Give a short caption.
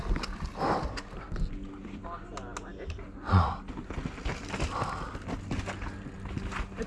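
Mountain bike riding down a steep dirt and root trail: tyres running over loose dirt and the bike knocking and rattling over the bumps.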